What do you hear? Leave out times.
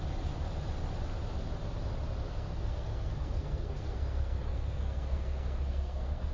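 Engine of a heavy vehicle running close by.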